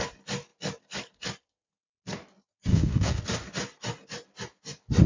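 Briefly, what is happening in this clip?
White cabbage being grated on a metal hand grater.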